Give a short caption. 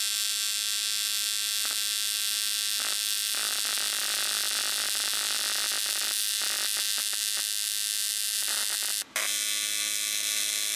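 AC TIG welding arc on aluminum from an AHP TIG welder.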